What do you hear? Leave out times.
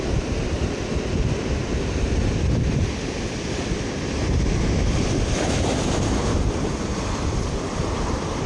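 Ocean surf breaking and washing against the boulders of a rock jetty, rising in several surges.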